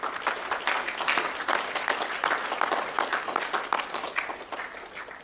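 Audience applauding, with sharp individual claps standing out, dying away over the last couple of seconds.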